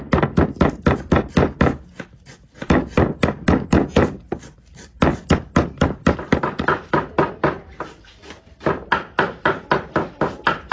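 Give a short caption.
Cleaver chopping raw snake meat and skin on a round wooden chopping block.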